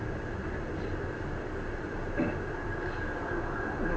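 Steady low rumble and hiss of background room noise, with a faint short sound about two and a half seconds in.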